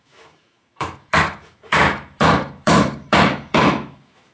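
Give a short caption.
Hammer blows on a thick wooden tree-trunk slab: a few light taps, a quick run of four hard blows, more light taps.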